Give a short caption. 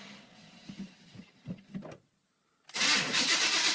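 Cold start of a 1986 Chevy K5 Blazer's 350 V8: the engine sputters unevenly and dies out.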